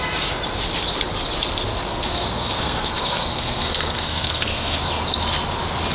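A Queensland Heeler and a dachshund play-wrestling on grass: scuffling and rustling of paws and bodies, with scattered small clicks and one sharper click near the end.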